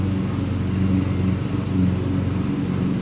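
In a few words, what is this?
lawn mower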